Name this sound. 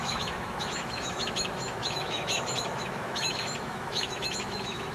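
songbird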